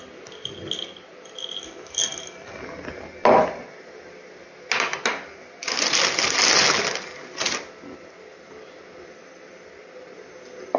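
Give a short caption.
Glass jars, metal lids and utensils handled on a wooden table: scattered clicks and knocks.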